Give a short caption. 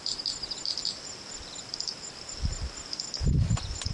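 Steady high-pitched chorus of insects trilling.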